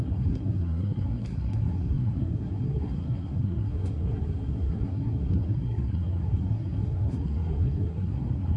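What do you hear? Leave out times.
Steady low rumble inside the cabin of a Boeing 787-8 Dreamliner climbing out after takeoff: engine and airflow noise heard from a seat over the wing.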